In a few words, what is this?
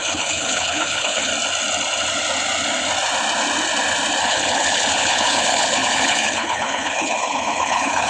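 combine harvester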